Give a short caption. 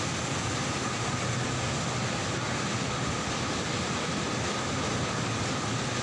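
Mustard oil mill machinery running: seed cleaner and screw oil expellers giving a steady, loud mechanical din with a steady high whine over it.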